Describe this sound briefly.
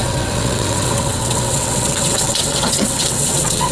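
JCB 3DX backhoe loader's diesel engine running steadily while its bucket digs and tips soil and stones into a steel tractor trolley, with scattered clatter and rattling as the clods hit the trolley.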